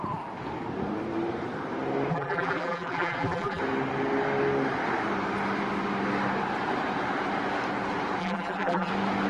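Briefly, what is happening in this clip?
Steady roar of jet airliner noise from a Fiji Airways Airbus A350-900 that has just landed, mixed with road traffic, with a few engine hums rising and falling in it.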